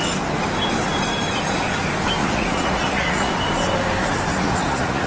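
Marker pen writing on a whiteboard: faint strokes and a few thin squeaks over a steady background hiss.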